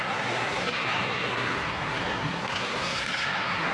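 Indoor ice rink ambience with a hockey game in play: a steady rushing noise, faint distant shouts, and a couple of sharp clacks near the end.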